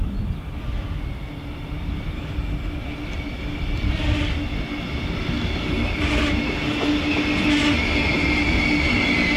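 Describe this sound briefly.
Red DB double-deck regional train approaching and passing close by, its rumble growing steadily louder.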